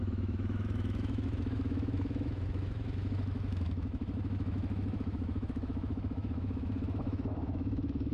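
Enduro motorcycle engine running steadily at low revs while the bike rolls slowly over a gravel track, heard from a camera mounted on the bike.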